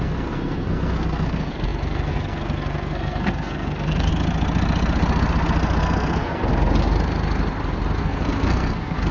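Diesel engine of a MAN 7.5-tonne lorry running steadily as the lorry creeps across soft ground, getting a little louder from about three and a half seconds in.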